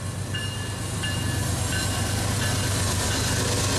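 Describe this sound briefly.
Air horn of an approaching GE ES44AC diesel locomotive sounding a chord of several tones in three blasts: a long one, a short one.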